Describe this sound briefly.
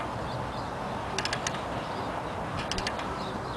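Ratchet wrench tightening the castle nut on a new outer tie rod end.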